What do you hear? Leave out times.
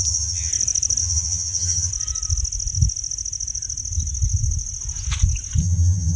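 Steady high-pitched insect chorus, a fast even trill that holds throughout.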